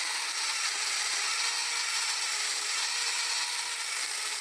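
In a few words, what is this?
blender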